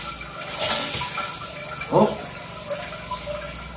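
Toilet-seat bidet attachment running its front-wash spray, a steady hiss of water. The water supply has only just been turned back on, so the pressure is still building and the spray starts weakly.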